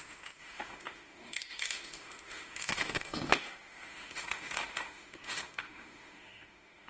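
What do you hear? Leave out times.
Metal clinking and clattering, like a steel utensil being handled.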